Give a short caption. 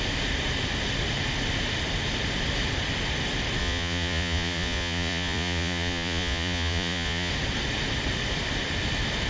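Steady rush of a fast mountain river running in spate, an even roar of water that does not change.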